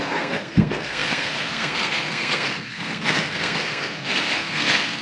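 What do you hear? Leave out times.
Packaging being handled and unwrapped: a continuous crinkling, rustling noise that rises and falls.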